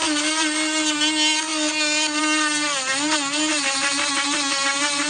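Oscillating multi-tool running with a steady whine. From about halfway on its pitch dips and wavers as the blade takes load, cutting through the nails that hold a 2x6 joist to a lath-and-plaster ceiling.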